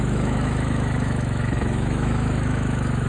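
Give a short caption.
Riding lawn mower's engine being started.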